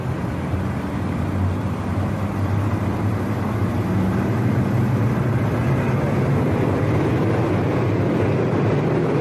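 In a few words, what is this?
race cars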